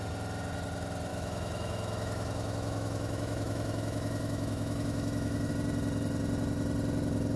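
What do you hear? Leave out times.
Honda VFR750F's V4 engine idling steadily through a Delkevic aftermarket silencer, still cold and running on full choke.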